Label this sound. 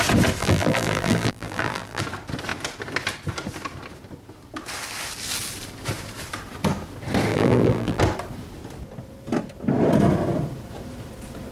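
fridge drawer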